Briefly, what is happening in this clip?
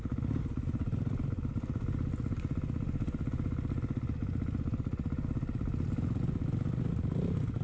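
Dirt bike engine running steadily as the bike is ridden along a rocky forest trail, heard close up from a camera on the rider's own bike.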